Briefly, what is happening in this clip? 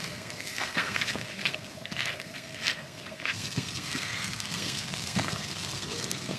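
Wood campfire crackling.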